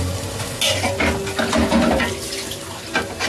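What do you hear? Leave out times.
Raw mutton pieces go into hot oil and browned onions in an aluminium pressure cooker.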